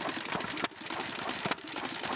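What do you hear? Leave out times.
Several vintage stationary engines with heavy flywheels running together, a busy overlapping clatter of firing beats and valve gear.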